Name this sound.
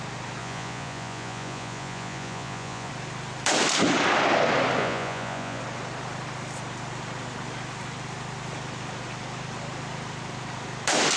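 gunshot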